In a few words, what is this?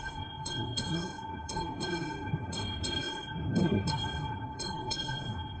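crossing bell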